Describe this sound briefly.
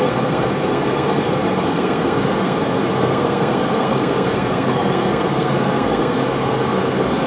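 Handheld gas torch burning with a steady hiss, its flame heating a copper pipe joint for soldering with lead-free solder.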